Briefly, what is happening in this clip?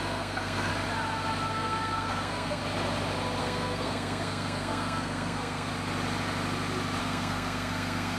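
A cruise boat's engine runs with a steady, loud hum, heard from on board.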